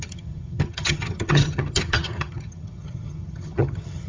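Light metallic clicks and clinks of a loaded .223 cartridge being handled in a reloading press's shell plate, clustered around one to two seconds in, with the loudest a duller knock about one and a half seconds in.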